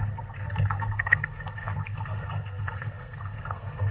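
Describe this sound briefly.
Water slapping and splashing against a small sailing dinghy's hull as it moves along, in short irregular splashes over a steady low rumble.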